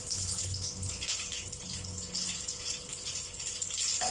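Smashed garlic cloves sizzling in hot cooking oil in a wok, a steady hiss. A wooden spatula starts scraping and stirring them near the end.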